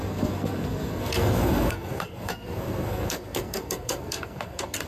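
Sharp repeated knocks of hard strikes: a few scattered ones, then a quick run of about a dozen, roughly six a second, in the second half. A short, louder rush of noise comes about one and a half seconds in.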